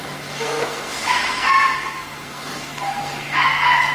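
High-pitched whining cries, a loud one about one and a half seconds in and another near the end, with fainter lower cries before each, over a steady low hum.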